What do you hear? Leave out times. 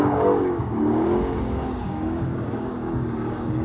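Dodge Challenger's engine revving up and down while the car spins donuts with its rear tyres smoking.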